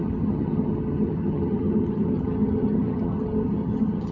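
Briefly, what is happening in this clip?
Cabin noise of a Boeing 737 MAX 8 taxiing: a steady drone from its CFM LEAP-1B engines at idle and the cabin air.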